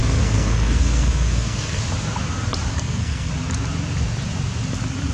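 Steady rain falling, an even hiss with a few sharp drip clicks scattered through it, over a low steady hum.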